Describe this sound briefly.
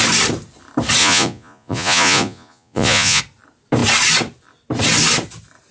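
Hand plane cutting a bevel along the edge of a wooden garboard plank in repeated push strokes, each a short scraping hiss of shaving wood.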